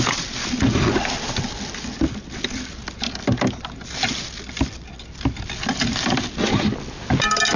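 Gear being handled in a plastic tackle box on the ice: scattered clicks and knocks, with a short clattering rattle near the end.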